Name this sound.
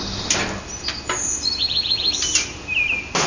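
bird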